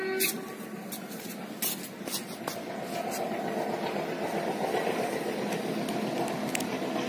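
A steady rumbling vehicle noise that slowly grows louder, with a few light clicks over it.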